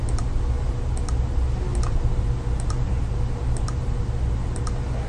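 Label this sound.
computer mouse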